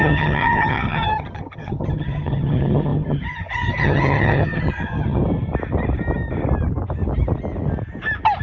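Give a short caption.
Several gamefowl roosters crowing again and again, their calls overlapping, with some clucking in between. A steady rough rushing noise runs underneath.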